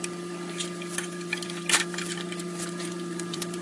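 Scattered light clicks and taps from parts being handled, the loudest a little before two seconds in, over a steady low electrical hum.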